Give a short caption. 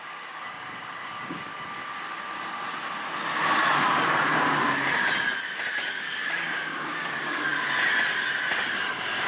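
Dutch electric multiple unit passing at speed.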